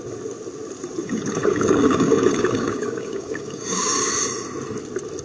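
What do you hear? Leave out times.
Underwater sound of a scuba dive.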